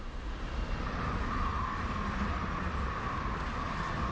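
Two coupled Pesa Elf II electric multiple units passing close at speed: a loud, steady rush and rumble of wheels on rail with a higher whine running over it. It builds up over the first second as the train arrives.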